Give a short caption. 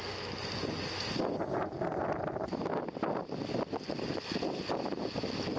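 Wind buffeting the microphone over the steady low hum of a boat's engine.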